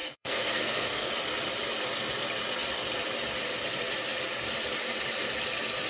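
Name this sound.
noise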